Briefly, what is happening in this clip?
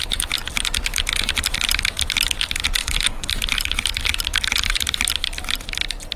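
Fast continuous typing on a Drevo Joyeuse low-profile mechanical keyboard with Kailh Choc Red linear switches, a rapid run of keystroke clicks.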